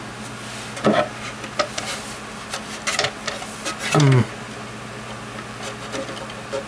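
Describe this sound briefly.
Scattered light knocks and clicks with soft rubbing: a small 3D-printed garbage can on TPU rubber tyres being pressed down and rolled about on a wooden tabletop to test its freshly stiffened spring suspension.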